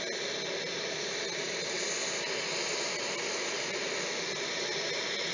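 Business jet's rear-mounted turbofan engines running: a steady hiss with a high whine, rising a little about two seconds in.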